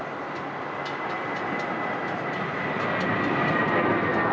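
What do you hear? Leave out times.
Boeing 717-200 jet rolling out on the runway after landing, its Rolls-Royce BR715 turbofans giving a steady rushing noise.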